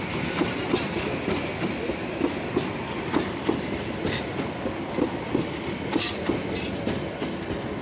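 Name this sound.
train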